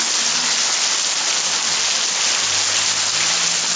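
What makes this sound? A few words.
rain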